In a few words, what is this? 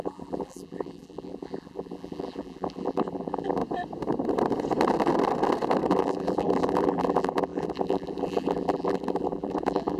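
voices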